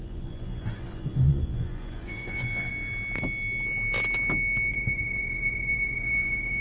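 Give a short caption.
Mercedes E240 idling with occasional low thumps.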